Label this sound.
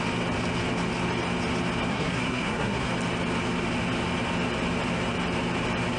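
machine hum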